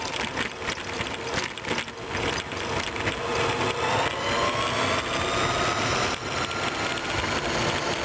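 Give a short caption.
Radio-controlled model truck running, a whine that rises and falls in pitch as it speeds up and slows, with frequent rattles and knocks as it runs over rough asphalt.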